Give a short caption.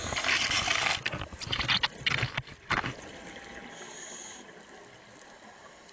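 Scuba diver breathing through a regulator underwater.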